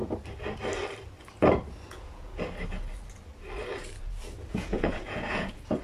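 A banana being pushed around on a ceramic plate by a mouth: irregular scraping, rubbing and rustling of the peel against the plate, with two sharp knocks, one about one and a half seconds in and one near the end.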